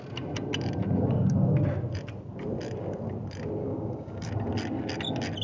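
Ratchet wrench on a spark-plug socket and extension, clicking irregularly as it is worked back and forth to loosen a spark plug, with the rattle of the tool against the engine.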